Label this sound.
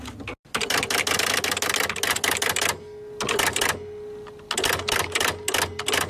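typewriter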